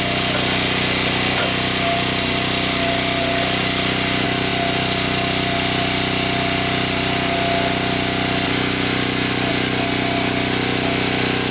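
Small gas engine of a 28-ton log splitter running steadily while its hydraulic ram slowly presses down and crushes a laptop, with a sharp snap near the end.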